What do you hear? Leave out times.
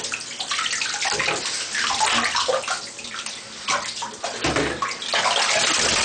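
Bathwater sloshing and splashing in a tub as two Shih Tzu puppies move about in it and are handled, in irregular bursts.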